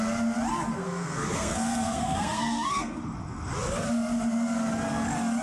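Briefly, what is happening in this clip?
FPV quadcopter's brushless motors and propellers whining, the pitch swooping sharply up and down again and again as the throttle is worked.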